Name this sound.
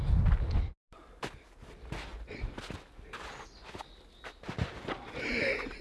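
footsteps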